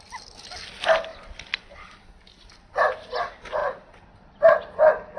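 A dog barking, high-pitched: one bark about half a second in, then two runs of three quick barks.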